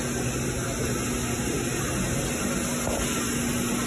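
Steady hum and rush of indoor background noise in a coffee shop, with a single sharp click about three seconds in.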